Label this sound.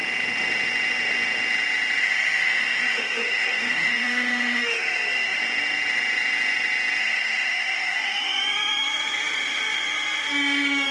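RC helicopter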